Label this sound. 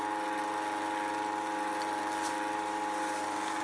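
meat grinder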